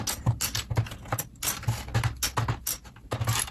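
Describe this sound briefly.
LEGO plastic bricks and plates being pulled apart by hand and set down on a table.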